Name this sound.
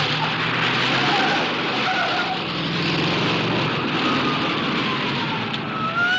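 police siren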